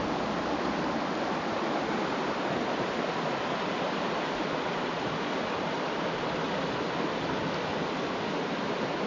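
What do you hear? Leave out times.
Steady rushing of flowing water.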